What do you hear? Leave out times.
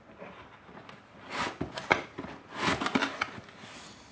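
Cardboard packaging being handled by hand: box flaps opened and the contents pulled out, giving a series of short rustles and scrapes.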